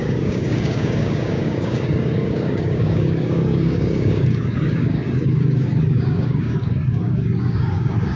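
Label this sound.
engine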